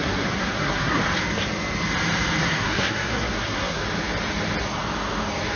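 A steady machine hum with a low drone, with a few faint small clicks as phone parts are handled on the bench.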